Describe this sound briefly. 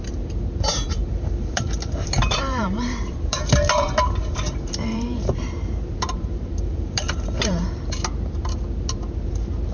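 Repeated metallic clinks and knocks as the brass-finish blade arms and hardware of a ceiling fan are handled and worked loose, over a steady low hum of the car running with its heater on.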